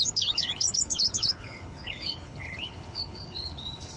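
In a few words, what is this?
songbird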